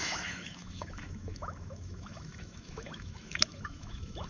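Water pouring and splashing in a brief rush at the start, then trickling more lightly, with a few short high chirps over it.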